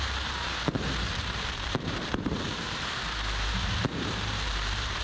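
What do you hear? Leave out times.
Fireworks display: a rapid, irregular string of sharp bangs and pops over a continuous crackling hiss, with deep low booms in stretches.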